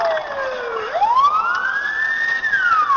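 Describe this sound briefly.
Police car siren in a slow wail.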